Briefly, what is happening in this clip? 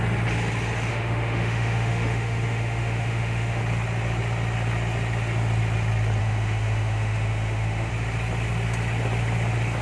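Cessna 172's piston engine and propeller running steadily, heard from inside the cockpit, during the pre-flight engine run-up.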